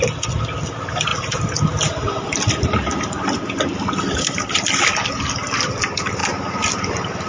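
Water lapping and sloshing, with irregular small splashes and clicks, over a faint steady hum.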